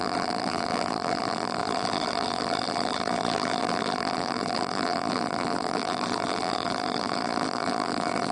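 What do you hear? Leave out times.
Japanese railway level-crossing alarm ringing steadily over outdoor background noise, signalling that a train is approaching.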